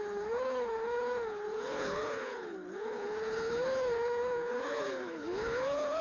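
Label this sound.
racing drone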